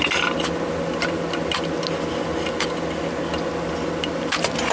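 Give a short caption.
Small metal automatic-transmission parts being handled on a metal workbench: irregular clinks, clicks and short rattles of metal on metal, with occasional scrapes. A faint steady hum runs underneath.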